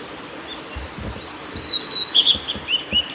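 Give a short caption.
Male blue-and-white flycatcher singing.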